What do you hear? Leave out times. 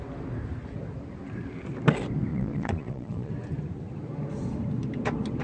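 Driver's door of a 2008 Ford Expedition being opened.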